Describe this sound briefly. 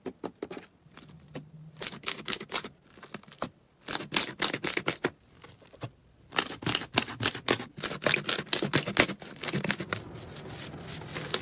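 Slime being squeezed and kneaded by hand, giving rapid bursts of sticky clicking and popping crackles, broken by several short silent gaps.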